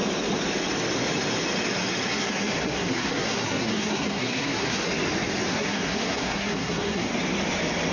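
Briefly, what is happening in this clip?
Narrow-gauge steam train running, heard from on board a passenger coach: a steady rumble of coach wheels clattering over the rail joints.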